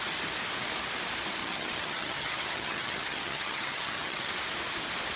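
Steady rainfall, an even hiss that does not change.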